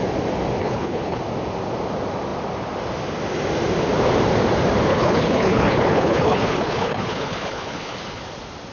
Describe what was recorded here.
At the beach, Sound of the waves, Near the waves, Zoom H2n MS+XY